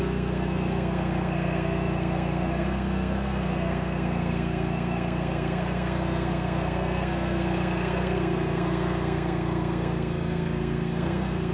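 Engine running steadily at a constant speed, its pitch dipping briefly about two and a half seconds in and again near the end.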